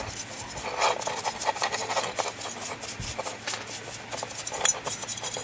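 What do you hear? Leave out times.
Paintbrush bristles scrubbing a small engine's finned aluminium flywheel in a metal pan of cleaning liquid: quick rasping strokes with liquid swishing and many small clicks and clinks of metal against the pan.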